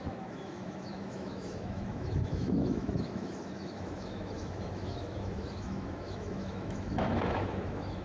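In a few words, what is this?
crowd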